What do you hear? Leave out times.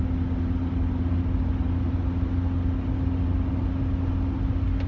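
Diesel car cruising at motorway speed, heard from inside the cabin: a steady low engine drone mixed with tyre and road noise.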